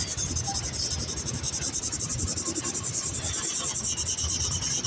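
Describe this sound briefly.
Red coloured pencil scratching on paper in quick back-and-forth strokes, colouring in a shape.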